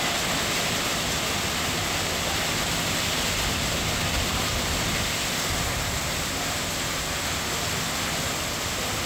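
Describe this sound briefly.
Hail and rain falling on a paved street.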